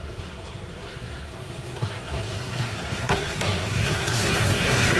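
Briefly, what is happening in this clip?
Gakunan Railway freight train hauled by electric locomotive ED402, approaching and passing close by, its container wagons clattering over rail joints with sharp clicks.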